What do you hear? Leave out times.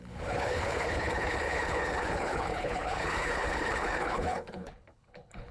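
Electric drill with a large twist bit boring out a bolt hole in a metal swivel seat adapter plate to enlarge it. A few short bursts of drilling.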